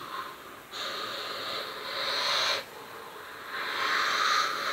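A person's breathy exhalations: two long hissing breaths close to the microphone, the first starting about a second in and stopping abruptly, the second swelling up near the end.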